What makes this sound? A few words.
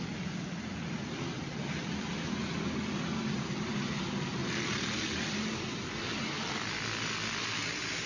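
go-kart engine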